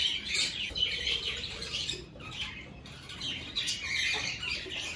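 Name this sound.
budgerigar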